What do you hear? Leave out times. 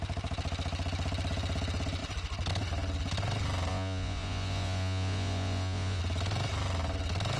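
A classic motorcycle engine idling steadily.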